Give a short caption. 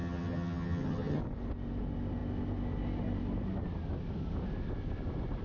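Auto-rickshaw (bajaj) riding on a wet road, heard from inside the open cab.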